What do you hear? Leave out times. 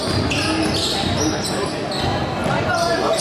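Basketball bouncing on a hardwood gym floor during play, with indistinct voices of players and spectators echoing in the hall.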